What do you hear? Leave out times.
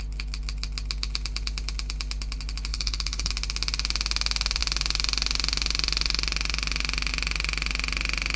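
A homemade motor-driven hand engraving machine hammering a 120° carbide graver into 304 stainless steel.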